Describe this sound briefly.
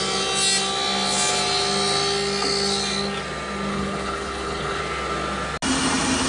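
A string of sharp knocks and scrapes of wooden pieces being handled.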